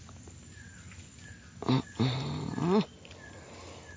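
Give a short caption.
Steady high-pitched drone of insects.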